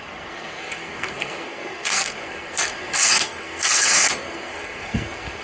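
Ryobi cordless impact driver with a socket, running in reverse in four short bursts to spin the already-loosened lug nuts off a car wheel; the later bursts are the longest.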